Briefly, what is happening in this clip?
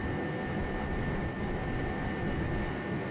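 Running noise inside a Meitetsu 1200 series electric train cruising at close to 120 km/h: a steady rumble of wheels on rail and running gear, with a constant high whine that holds its pitch, the sign of an even top speed.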